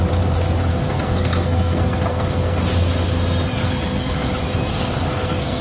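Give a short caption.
A machine engine running with a steady, constant hum.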